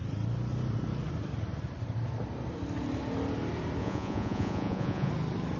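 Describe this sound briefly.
Motorbike engine running steadily while riding.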